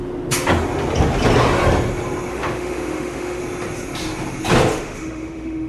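Passenger sliding doors of a 475 series electric train car working: a sharp clack, about a second and a half of rattling as the door panels slide, then a single loud thump near the end, over a steady hum from the car.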